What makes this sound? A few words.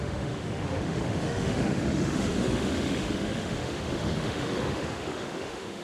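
sea waves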